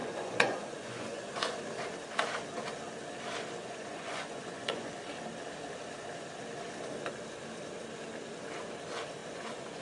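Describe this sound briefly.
Metal spoon stirring and knocking against a steel bowl of melting chocolate, sugar and margarine set over a pot of hot water, in scattered irregular clinks over a steady background hiss.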